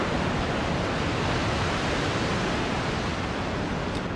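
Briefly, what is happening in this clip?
Big ocean surf breaking, a steady rush of waves and whitewater.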